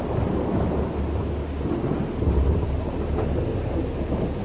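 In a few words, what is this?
rumble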